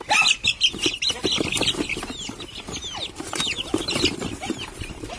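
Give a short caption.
Chicks peeping, short high chirps again and again, with the rustle and knock of a cardboard box as they are lifted out by hand.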